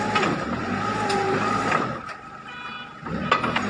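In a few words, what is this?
excavator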